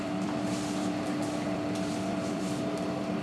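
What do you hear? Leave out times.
Steady hum with a few constant tones over room noise, with faint scattered rustles.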